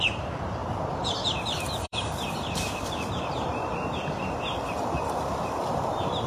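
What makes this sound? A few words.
bird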